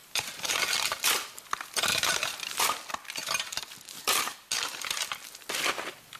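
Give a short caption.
Hoes chopping repeatedly into dry, stony soil: a run of crunching strikes at an uneven pace, with clods and pebbles scattering.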